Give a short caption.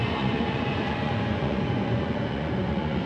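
CSR Zhuzhou LRT train braking into a platform.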